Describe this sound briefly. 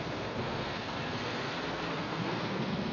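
Steady jet roar from the Snowbirds' nine CT-114 Tutor jets, each with a single turbojet, flying overhead in formation.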